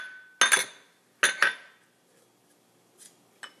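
Glass bowl being put down on the counter: three sharp clinks, each with a short ring, in the first two seconds, then two faint ticks near the end.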